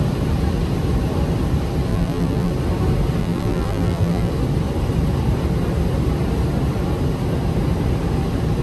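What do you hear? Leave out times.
Steady low rumble of a long moving walkway running in an underground metro station, with a faint steady hum over it.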